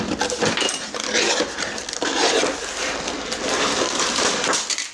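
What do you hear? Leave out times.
A LEGO set being unboxed: long stretches of cardboard and plastic-bag rustling with bricks rattling inside the bags.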